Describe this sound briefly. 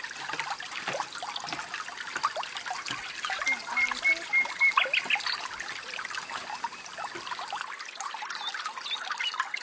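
Flowing water with birds trilling.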